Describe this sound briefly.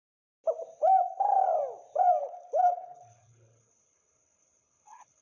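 Spotted dove cooing: four phrases of several arching coo notes each.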